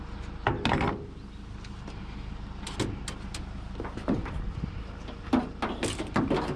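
Short knocks and clatter of gear being handled and set down in and around a pickup truck's metal bed, over a steady low rumble.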